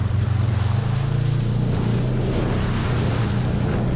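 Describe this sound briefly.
Polaris RZR side-by-side's engine running under way.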